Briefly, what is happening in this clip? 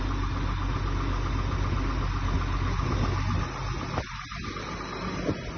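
Diesel engine of an IVECO crane truck idling steadily, heard in the cab, with a constant hum above the rumble.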